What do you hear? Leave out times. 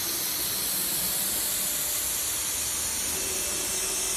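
Compressed air hissing from the automatic-tool-change spindle of a mini 6090 CNC router.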